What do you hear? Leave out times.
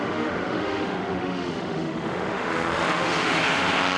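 Several racing motorcycle engines at high revs going through a corner, their pitch rising and falling with the throttle and gear changes.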